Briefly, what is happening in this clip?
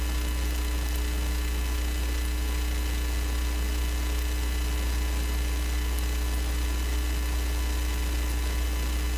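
Steady low electrical hum with faint hiss, unchanging throughout.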